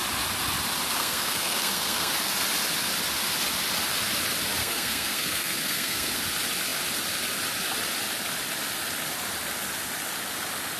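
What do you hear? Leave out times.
Fountain jets shooting up and splashing down into a pool, a steady rush of falling water.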